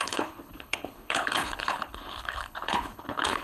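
Clear plastic blister packaging crackling and crinkling as it is pried and pulled open by hand, in several short bouts of sharp crackles.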